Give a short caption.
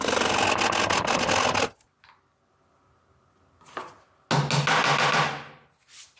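SawStop table saw running as a plywood panel is fed over the blade.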